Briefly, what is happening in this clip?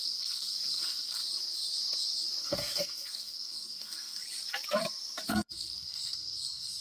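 Steady, high, trilling chorus of insects.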